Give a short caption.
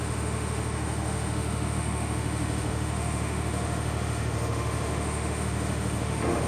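Steady engine drone of the hydraulic scrap-handling machinery, the grapple arm and portable car baler, running with no change in pace.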